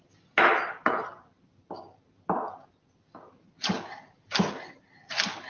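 Kuma chef's knife slicing a jalapeño on a wooden cutting board: about eight separate chops, each a sharp knock of the blade striking the board, at an uneven pace.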